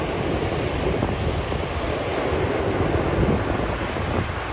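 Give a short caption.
Steady rush of rough surf breaking on the shore, mixed with gusting wind rumbling on the microphone.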